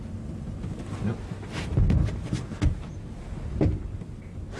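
A few dull knocks and bumps with some rustling over a low steady rumble; the loudest knocks come about two seconds in and again near the end.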